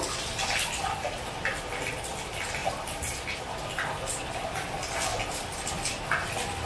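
Rain falling: a steady hiss with close drops dripping and tapping irregularly, several a second.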